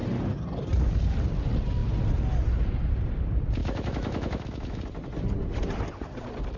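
Film action soundtrack of heavy automatic gunfire, with a long run of rapid shots about three and a half seconds in, over a low rumble.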